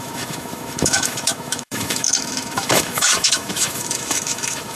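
Gloved hands handling small parts on an engine: scattered light clicks, taps and scrapes of metal, with a few brief rustles near the middle.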